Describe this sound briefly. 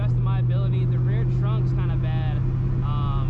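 Supercharged 5.4-litre two-valve V8 of a 1999 Mustang GT cruising, a steady low drone heard from inside the cabin.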